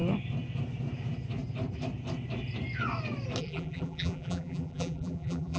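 Colored pencil scratching on coloring-book paper in short, irregular strokes over a steady low hum. A brief voice is heard right at the start, and a falling whistle-like tone about three seconds in.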